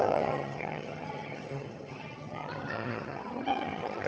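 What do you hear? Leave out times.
A dog barking in short bursts amid voices, echoing in a large indoor hall.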